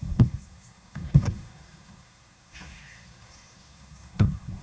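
Handheld microphone being handled: a few knocks and rubbing thumps, about half a second in, around a second and a half, and again near the end, with a faint rustle in between.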